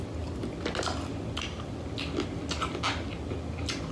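Close-up mouth sounds of eating fried chicken off the bone: faint, irregular wet clicks and smacks of chewing, with a handful of sharper clicks spread through.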